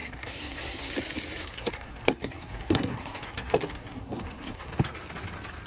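Jhal muri (puffed rice and chanachur) being stirred and tossed in a plastic tub: dry rustling with scattered knocks and clicks of the plastic, then a quick run of clicks near the end as a plastic tub and lid are handled. A low steady hum lies underneath.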